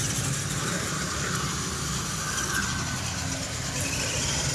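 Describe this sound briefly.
Small RC crawler trucks' electric motors and gearboxes whirring faintly as they drive over concrete, over a steady low rumble.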